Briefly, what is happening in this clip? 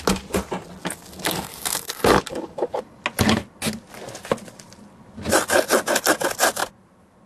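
The outsole of an old Nike Air Jordan 1 being peeled away from the upper: tearing and crackling of the crumbling, deteriorated midsole foam, in irregular bursts with short pauses and a few sharp snaps.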